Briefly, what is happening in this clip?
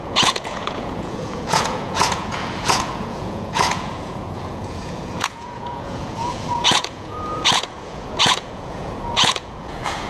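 Airsoft replicas firing single shots: about fifteen sharp cracks at irregular intervals, some with a short echo off the warehouse walls.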